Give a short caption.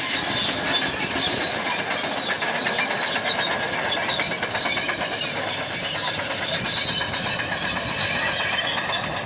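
Caterpillar crawler bulldozer at work pushing dirt: its diesel engine runs under load, and the steel tracks give a continuous high, wavering squeal.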